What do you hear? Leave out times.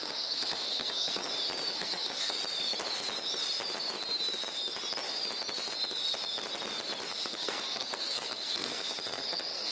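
Fireworks display going at full intensity: dense crackling and rapid bangs with many whistles, each falling in pitch, repeating over and over.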